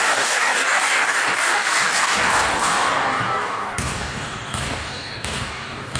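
A basketball bounced on the wooden gym floor by a free-throw shooter before his shot, several bounces a bit under a second apart in the second half. Before that, a loud, even rush of noise fills the hall.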